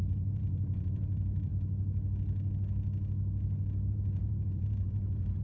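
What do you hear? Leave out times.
Engine and tyre drone of a car heard from inside the cabin while driving on a snow-covered road: a steady low hum.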